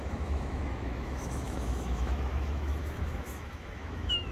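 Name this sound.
cat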